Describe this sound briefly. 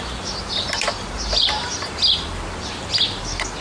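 Three sharp metal clicks from long-nose pliers working the pad pin out of a motorcycle rear brake caliper.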